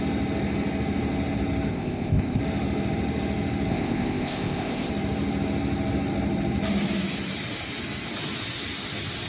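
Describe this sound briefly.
A JR 211 series electric train standing at the platform with its onboard equipment running, a steady hum with a low drone.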